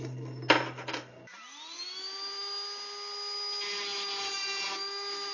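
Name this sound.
power tool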